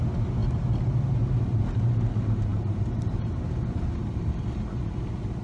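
Car cabin noise while driving: a steady low engine hum and road rumble inside the car. About five and a half seconds in it cuts abruptly to a louder stretch of road noise.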